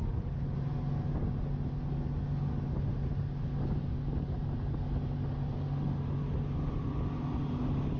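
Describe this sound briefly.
Yamaha 300 four-stroke V6 outboard motor being throttled up.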